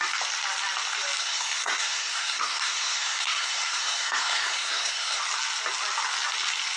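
Stir-fried noodles and vegetables in hoisin sauce sizzling steadily in a hot pan while being stirred and tossed, with a handful of sharp clicks of the utensil knocking against the pan.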